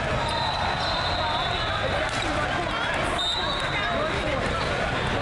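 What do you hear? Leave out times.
Din of a large hall full of volleyball courts: steady chatter of voices and play.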